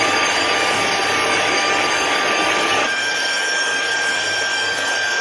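Helicopter gas-turbine engines running steadily on an airfield: a rushing noise with a steady high whine over it. The whine changes pitch abruptly about two and a half seconds in.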